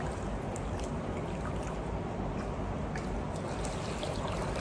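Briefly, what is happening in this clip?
Pool water sloshing and lightly splashing around a person wading sideways through chest-deep water.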